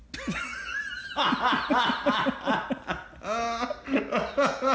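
A person laughing hard in a rapid string of short bursts, opened by a high wavering squeal.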